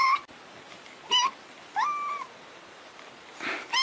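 A kitten meowing in high-pitched calls: three short meows, one rising, then a long meow that starts near the end.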